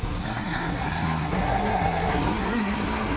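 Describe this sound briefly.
Go-kart engine running at speed, its revs rising and falling through the corners.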